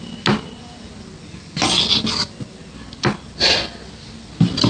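Spoon scraping thick batter out of a steel bowl: a sharp clink, then several short scrapes spaced about a second apart.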